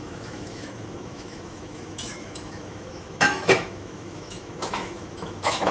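Stainless-steel dishes clinking and knocking as a steel plate and bowl are handled and set down: a few separate knocks after a quiet start, then a short cluster of them near the end.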